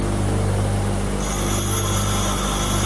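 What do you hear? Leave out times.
Bench grinder motor running with a hum, and a high-pitched grinding whine as a high-speed-steel drill bit is pressed against the wheel to grind its back relief.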